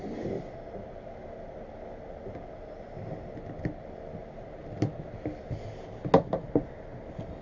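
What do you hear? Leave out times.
PVC pipe pieces and a roll of transfer tape being handled and fitted together, with scattered plastic knocks and clicks against a plywood tabletop and a pipe stand.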